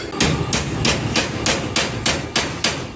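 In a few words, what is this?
hammer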